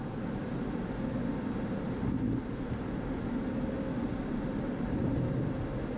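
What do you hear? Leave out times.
Late-2010s MacNeil car wash tunnel equipment heard from inside the car: a loud, steady rush of water spray and blown air over the body and glass, with a steady hum.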